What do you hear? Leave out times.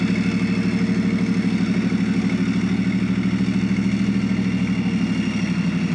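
Leguan bridge-laying tank's Leopard 2 V12 diesel engine running steadily with a fast pulsing drone and a steady high whine, powering the bridge-laying mechanism as the bridge is moved.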